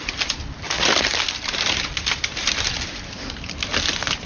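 Footsteps crunching through dry dead stalks and undergrowth, with brittle stems crackling and snapping underfoot. The loudest crunch comes about a second in.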